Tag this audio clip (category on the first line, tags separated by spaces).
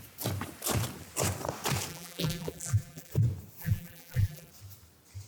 Sound effects > Human sounds and actions
angry forest leaves passing-by rustle walking